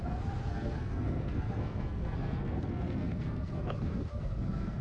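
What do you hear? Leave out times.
Sur-Ron electric dirt bike's motor whining, its pitch rising and falling with the throttle, over heavy wind buffeting on the microphone.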